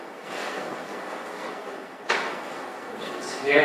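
A single sudden thump a little over two seconds in, fading out over about a second, against the background noise of a room; a man's voice starts near the end.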